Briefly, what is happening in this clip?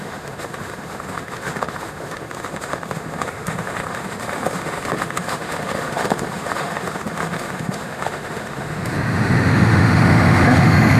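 Scattered light crunches and clicks.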